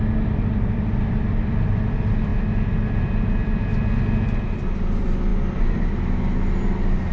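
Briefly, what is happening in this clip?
Versatile 405 tractor's diesel engine running steadily, heard from inside the cab as the tractor drives across the lot towing a disc.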